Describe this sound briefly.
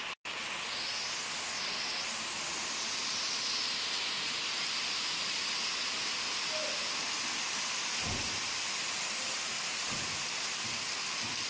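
A steady, even hiss like heavy rain.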